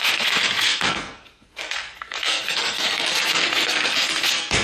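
Spiral paper wrapper of a refrigerated cinnamon-roll dough can being peeled off, a crackling tear in two long stretches with a short break about one and a half seconds in.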